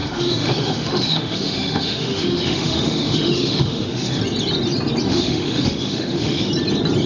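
Miniature train running, with a steady low rumble from the engine and wheels and a wavering high-pitched squeal throughout.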